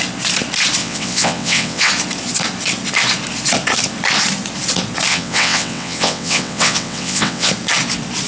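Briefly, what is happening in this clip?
A deck of tarot cards being shuffled by hand.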